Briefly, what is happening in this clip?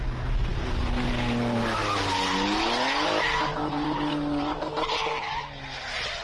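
Small hatchback racing car's engine running at high revs through a bend, with tyres skidding.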